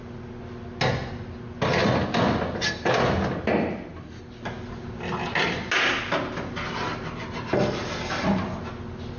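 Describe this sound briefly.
Irregular metal clunks, taps and scrapes as a steering column is handled and fitted into its floor mount, over a steady low hum.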